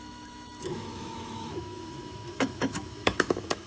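Delta belt 3D printer running, its stepper motors whining briefly as the conveyor belt and delta arms move. About two and a half seconds in comes a quick run of about seven light clicks and clatter.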